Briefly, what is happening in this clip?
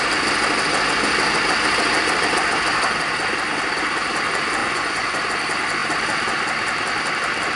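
Aster live-steam model of a BR 52 steam locomotive running in place on a roller stand, on its first steaming: rapid, even exhaust beats over a steady hiss of steam.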